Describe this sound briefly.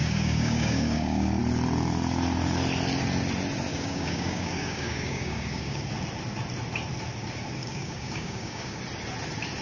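Street traffic on a wet road.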